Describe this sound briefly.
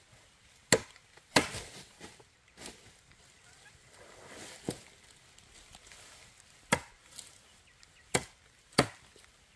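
Dry wooden branch being chopped with a machete.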